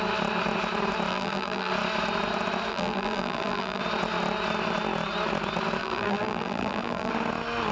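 Quadcopter's electric motors and propellers whining steadily, picked up close by the camera mounted on the drone, with a few quick rising and falling glides in pitch near the end as the motors change speed.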